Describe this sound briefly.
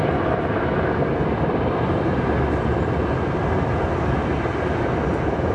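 Low-flying military helicopters overhead: loud, continuous rotor and engine noise.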